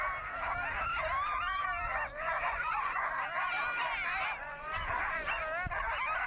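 Many sled dogs yelping, barking and howling at once in a continuous, overlapping din, the excited noise of teams waiting to run at a race start.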